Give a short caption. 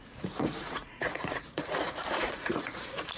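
Cardboard box being opened and a keyboard's clear plastic wrapping crinkling as it is handled and lifted.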